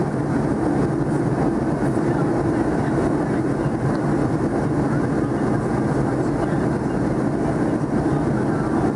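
Steady cabin noise inside a Boeing 757-200 in flight, heard from a window seat beside the wing: a constant, loud engine drone with airflow rush and a steady low hum.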